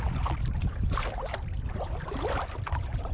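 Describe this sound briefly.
Kayak paddle strokes splashing in the water, with water trickling off the blades, over a steady low rumble of wind on the microphone.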